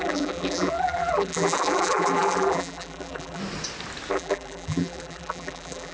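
A kitten meows once, briefly, about half a second in. A louder, harsh, rasping cat sound follows and lasts about a second. After that there are only a few faint clicks.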